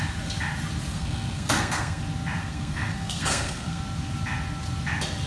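Commercial kitchen clatter: metal pots, pans and utensils knocking and clinking every half second or so, loudest about one and a half seconds in, over a steady low rumble of kitchen equipment and a faint steady tone.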